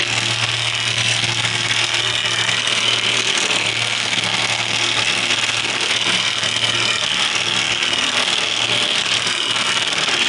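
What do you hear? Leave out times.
Milwaukee M18 FUEL 2867-20 cordless 1-inch impact wrench hammering steadily on a rusted, 40-year-old cutting-edge nut.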